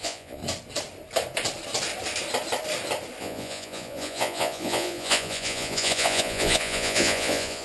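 Irregular knocks, clicks and scuffling from people moving about with their airsoft gear, busiest in the middle.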